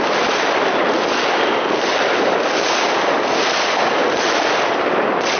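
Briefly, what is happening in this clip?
Fireworks and firecrackers going off in a dense, continuous barrage of bangs and crackling, loud and without a pause.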